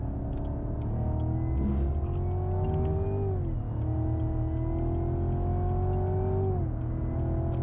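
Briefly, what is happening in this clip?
Cadillac CTS-V's supercharged 6.2-litre LT4 V8 under hard acceleration, heard from inside the cabin.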